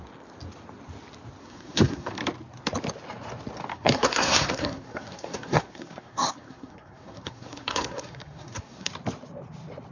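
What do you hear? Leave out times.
Handling noise from a phone being moved and set up: clothing rustling against the microphone.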